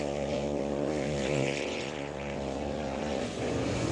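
Racing quad (ATV) engines held at high revs with a steady, slightly wavering note. Near the end a rougher engine sound takes over as another quad slides past.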